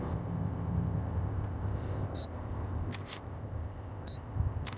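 Single-lens reflex camera shutter firing three times, a few seconds apart, as the photographer shoots the posing model, over a steady street background.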